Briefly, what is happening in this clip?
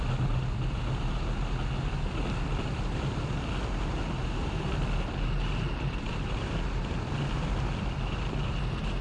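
Motorcycle engine running steadily at cruising speed, with wind rushing over the camera's microphone.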